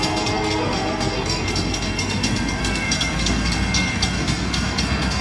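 Union Pacific work train's freight cars rolling past at close range: steel wheels clicking over the rail in a quick even rhythm over a steady rumble that grows heavier about halfway through.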